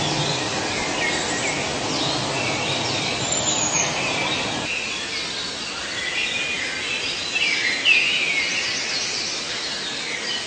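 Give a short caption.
Many birds chirping and calling over a steady background hiss.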